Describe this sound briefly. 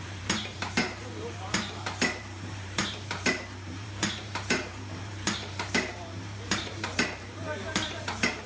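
Power press stamping aluminium foil containers.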